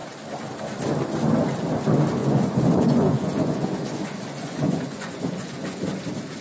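Thunder rolling over steady rain. The rumble swells about half a second in and slowly fades over the next few seconds.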